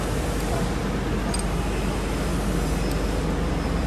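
Steady machinery noise: a constant low hum under an even hiss, with a couple of faint clicks, one about one and a half seconds in and one near the end.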